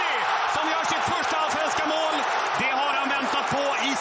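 Football stadium crowd cheering a goal just scored, a steady loud roar, with a man's excited voice over it.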